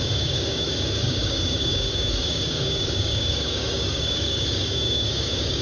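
F/A-18 jet engines running steadily while the jet taxis on a carrier deck: a continuous high whine over a low rumble, heard from the cockpit.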